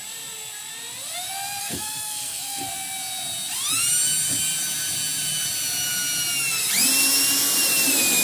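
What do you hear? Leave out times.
Cordless drill driving screws into a particleboard panel.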